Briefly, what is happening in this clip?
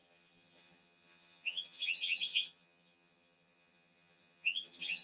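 European goldfinch singing: six short phrases of quick high notes separated by pauses, the last one the longest.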